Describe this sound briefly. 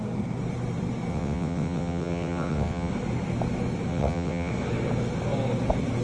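Helicopter hovering overhead with an aerial saw (a vertical boom of circular saw blades) slung beneath it on a long line: a steady low drone.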